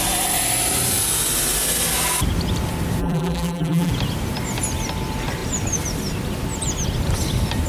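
Outdoor wind noise on the microphone: a loud hiss that cuts off abruptly about two and a half seconds in. After that a low wind rumble remains, with small birds chirping and singing.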